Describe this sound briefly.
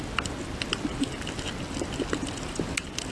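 Underwater coral-reef ambience: scattered sharp clicks and crackles over a faint steady hum, with a few louder snaps.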